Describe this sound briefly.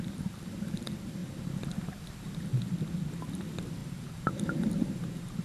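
Muffled underwater noise picked up by a camera held below the surface: a low, uneven rumble with scattered faint clicks.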